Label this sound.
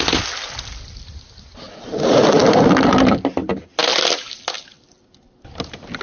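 breaking glass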